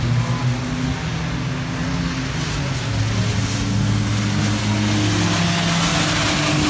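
Small race-car engines running on a wet track, their pitch rising and falling as cars accelerate and slide through the corner, with more than one engine heard at once. A hiss of tyres through standing water grows louder from about four and a half seconds in as the next car approaches.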